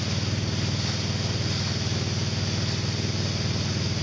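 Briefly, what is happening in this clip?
1986 Supra 23 Salire ski boat's engine running steadily under load while pulling a wakesurfer, a constant low drone. Over it is the rush of the churning wake and wind on the microphone.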